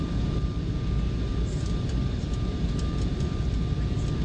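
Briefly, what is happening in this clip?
Cabin noise inside an Embraer 190 airliner on approach: a steady, loud rumble of its GE CF34 turbofan engines and the air rushing past the fuselage, with a thin, steady high tone running through it.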